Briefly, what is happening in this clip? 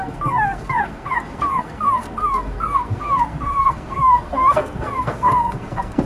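Toy poodle puppy whimpering without a break.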